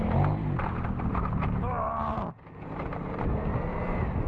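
Motorcycle engine running while riding along a gravel track, with road rumble, and a brief rev about half a second in. The sound drops out suddenly about halfway through and picks up again steady.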